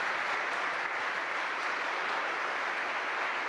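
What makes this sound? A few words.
audience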